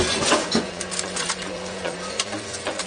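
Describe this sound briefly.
Laptops being taken apart by hand: irregular clicks, snaps and rattles of plastic and metal parts, over a steady hum.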